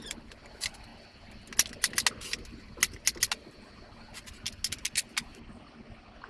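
A scatter of light, sharp clicks and taps from plywood drawer parts being handled and set down on a wooden workbench, some coming in quick runs of several clicks.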